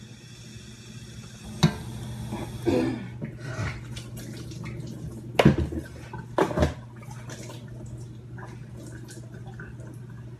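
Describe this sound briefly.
Aluminium cooking pots and lids clanking and scraping.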